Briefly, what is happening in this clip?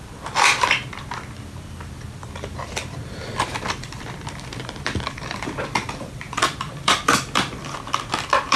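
Cardboard box and plastic packaging of a diecast model car being torn open and handled.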